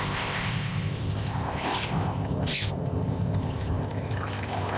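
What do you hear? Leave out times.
Ocean surf breaking and washing up the beach in slow swells, with wind on the microphone.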